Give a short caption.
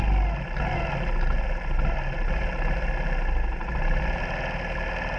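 Suzuki DR200's single-cylinder four-stroke engine running while the bike is ridden, its pitch rising and falling with the throttle, with wind rumbling on the microphone.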